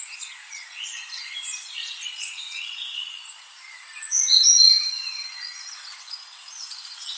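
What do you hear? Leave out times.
Several songbirds singing together: overlapping chirps, whistled notes and rapid trills.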